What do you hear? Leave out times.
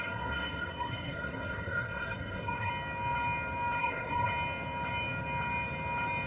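Freight train of autorack cars rolling slowly past with a low rumble, over a steady set of high ringing tones that hold throughout.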